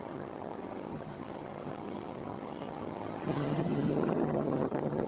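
Ocean surf breaking along a rocky seawall, a steady wash of noise. A little past halfway it cuts abruptly to a louder, closer rumble with a rapid clatter.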